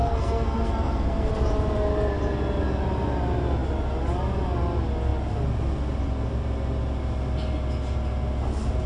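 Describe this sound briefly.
A Solaris Urbino 18 IV articulated bus's 240 kW DAF diesel engine and Voith Diwa 6 automatic gearbox running over a steady low rumble.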